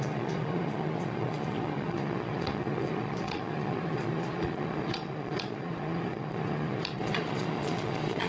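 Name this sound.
kitchen utensils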